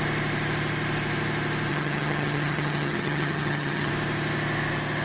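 Steady running of ship's engine-room machinery: a constant loud hum with a fast, even low throb underneath.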